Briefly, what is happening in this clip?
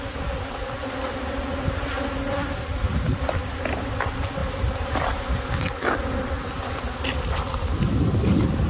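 A mass of honey bees buzzing around an open hive and a mesh package shaker box, a steady dense hum.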